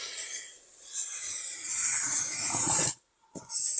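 A small knife drawn along a metal ruler across an expanded polystyrene (EPS) foam board, scoring a marking line: a scratchy rasp with a brief break near one second, growing louder and stopping sharply just after three seconds.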